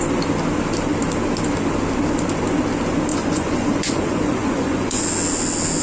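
Cordless hair clipper being handled: a few sharp plastic clicks as its adjustable comb guard is set and locked, then the clipper is switched on for about a second and a half, a high steady whir that cuts off with a click.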